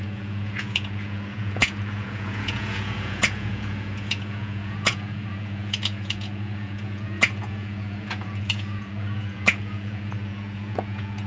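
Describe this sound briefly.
A steady low hum with irregular sharp clicks and ticks over it, starting suddenly a moment in.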